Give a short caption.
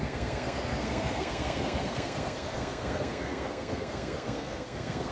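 Steady wash of a choppy sea, with wind rumbling on the microphone.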